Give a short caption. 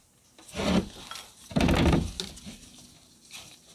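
Irregular scraping, rubbing and knocking of a gloved hand and tool working against engine parts in a cramped space around the auxiliary belt tensioner bolt.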